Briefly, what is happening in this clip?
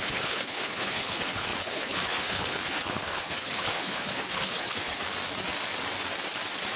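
Ultrasonic tank running, its water agitated: a steady hum made of a stack of low tones.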